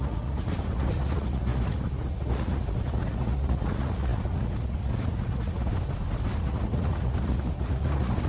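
Steady, loud wind buffeting on a microphone held outside a fast-moving Shatabdi Express coach, over the train's low running rumble.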